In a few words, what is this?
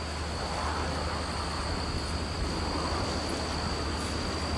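insects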